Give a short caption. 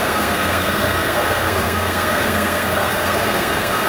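Servo-motor-driven CD-210V 8x16 mini metal lathe taking a heavy turning cut on a metal bar: steady running and cutting noise from the spindle, drive and tool, with a thin steady whine above it.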